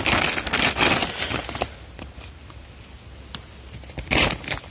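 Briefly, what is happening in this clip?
Plastic bag crinkling and rustling as it is handled.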